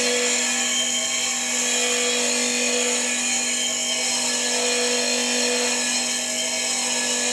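Heiniger shearing grinder's motor running with a steady hum while a steel shearing comb is pressed firmly against the spinning abrasive paper disc, a continuous harsh grinding hiss of metal being resharpened. It cuts off suddenly at the end.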